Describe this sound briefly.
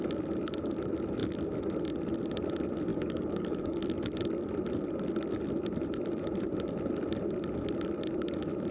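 Road bike rolling up a rough asphalt climb, heard through a camera mounted on the bike: a steady rumble of tyre and road noise with many small clicks and rattles.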